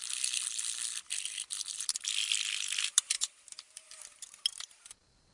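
Metal paint tins being handled and opened: about three seconds of dense rattling and scraping, then a few sharp clicks and scattered taps that stop about five seconds in.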